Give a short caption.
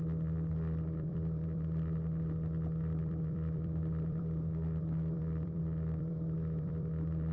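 Small fishing boat's engine running steadily at an even speed, a constant low hum that does not change.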